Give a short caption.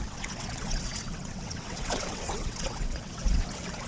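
Kayak paddling: water dripping and trickling off the paddle blades with light splashes at each stroke, and occasional low thumps.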